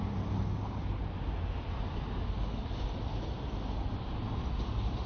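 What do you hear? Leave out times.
Volvo crawler excavator's diesel engine running steadily, a deep continuous drone.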